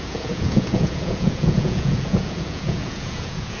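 Wind and rain outdoors: an uneven low rumble of wind buffeting the microphone over a faint hiss of rain.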